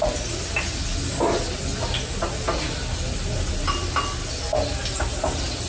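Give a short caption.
Potatoes frying in oil in a nonstick pan with a light sizzle, and a series of short clicks and scrapes as a utensil lifts pieces out of the pan.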